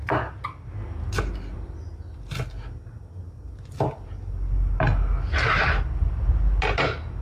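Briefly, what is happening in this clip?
Cleaver-style knife slicing chillies on a plastic cutting board.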